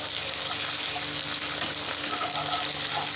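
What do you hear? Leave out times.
Chopped onions, slit green chillies and freshly added ginger-garlic paste sizzling in hot oil in a pan, with a spatula stirring and scraping through them. There is a steady hiss of frying under many small crackles and scrapes.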